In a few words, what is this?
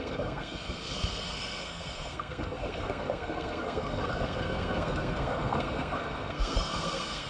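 scuba bubbles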